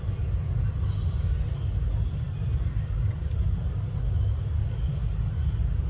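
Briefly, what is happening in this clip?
Insects droning steadily at one high pitch over a constant low rumble.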